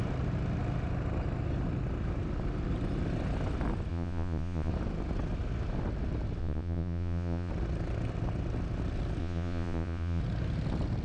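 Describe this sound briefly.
Peugeot Metropolis three-wheeled scooter being ridden, its engine running under a steady low rumble of wind on the camera.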